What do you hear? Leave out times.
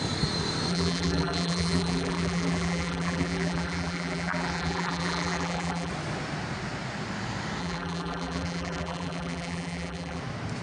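City street traffic noise from passing cars and motorbikes.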